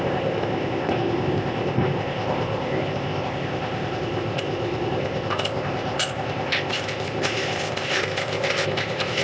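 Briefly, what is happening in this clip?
Kitchen utensils clicking and tapping against bowls and dishes: a rice paddle, a spoon stirring in a small bowl, and chopsticks. A steady hum runs underneath.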